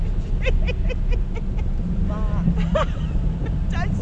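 Steady low rumble of a motorboat's engine and wind across the microphone as the boat tows a parasail, with short bursts of people's voices over it.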